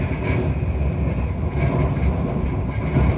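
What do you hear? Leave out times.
Keio 5000-series electric train running at speed, heard from inside the passenger car.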